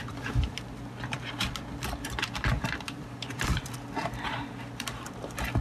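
Irregular plastic clicks and taps from an HP Mini 110 netbook keyboard as fingers press along its keys and work it free of its retaining clips, with a louder click about three and a half seconds in.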